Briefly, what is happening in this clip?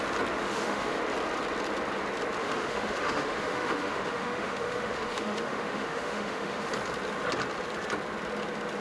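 A car driving at steady speed, heard from inside the cabin: an even mix of engine and tyre noise. A few brief sharp clicks sound over it.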